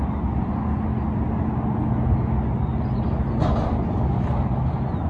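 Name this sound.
engine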